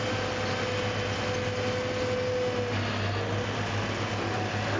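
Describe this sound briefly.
Crawler hydraulic excavator's diesel engine running steadily under load while it digs and swings crushed rock, with a hydraulic whine that comes and goes.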